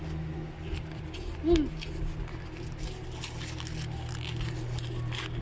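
Paper crinkling and rustling as a small folded paper wrapper is handled and unfolded, with irregular crackles throughout. A brief voice sound about two seconds in, over a steady low hum.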